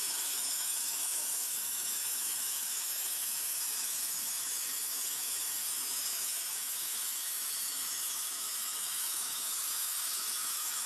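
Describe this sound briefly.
CNC plasma cutter torch cutting steel plate.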